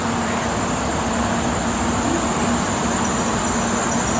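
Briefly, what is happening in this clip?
N700 series (small-a) Shinkansen train running slowly along the platform and braking to a stop. A steady rumble carries a low hum.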